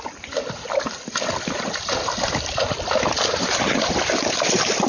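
Horses wading across a shallow river, their legs and hooves splashing through the water in an irregular churning rhythm that grows louder after the first couple of seconds.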